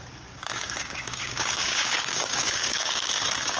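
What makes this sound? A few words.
rustling leaves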